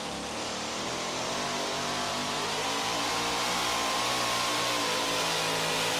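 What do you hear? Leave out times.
Supercharged engine of a two-wheel-drive pulling truck at full throttle, pulling a weight-transfer sled, its pitch wavering and climbing as it runs.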